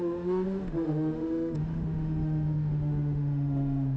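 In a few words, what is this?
motorcycle engine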